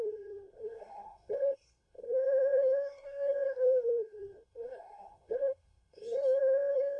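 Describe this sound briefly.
Caged dove cooing.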